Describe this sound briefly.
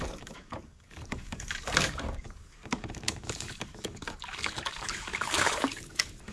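Water splashing and sloshing beside a kayak as a hooked fish is played and netted, in irregular surges, with scattered clicks and knocks.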